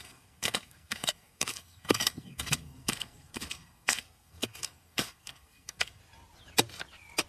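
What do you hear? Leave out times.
A long digging pole striking and prying into stony soil and layered rock.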